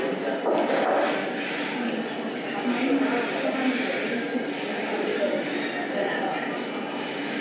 Dinner at the Apang Noodles Bar，Chunxiulu street - Sound diary 20210921
北京市, 中国